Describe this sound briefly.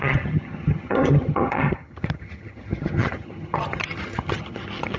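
Handling noise as wireless microphone gear is picked up and moved.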